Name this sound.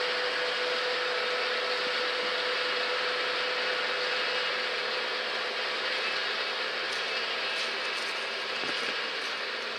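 tractor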